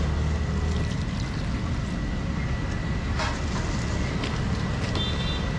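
Steady low rumble of street traffic, with a single sharp click about three and a half seconds in.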